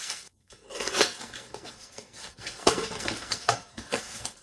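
Hard objects knocking and clinking irregularly as items are handled and rummaged through in an unpacking box, with rustling between the knocks. The sound drops out completely for a moment about half a second in.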